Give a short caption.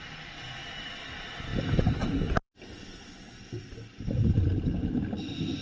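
Underwater sound of a diver breathing.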